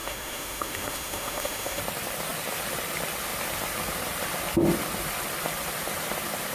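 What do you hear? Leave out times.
Hot oil sizzling and crackling around batter-coated sandwich pakora deep-frying in a steel pot.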